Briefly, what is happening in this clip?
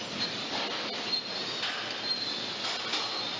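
Loud industrial din of a beef slaughter line: metal trolleys carrying carcasses squeal and clank along the overhead rail over steady machinery noise, with a thin high squeal on and off and sharp metallic clanks here and there.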